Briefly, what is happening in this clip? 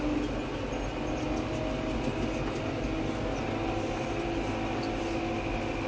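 Tractor's diesel engine running steadily, heard from inside the closed cab while driving along a stony dirt track.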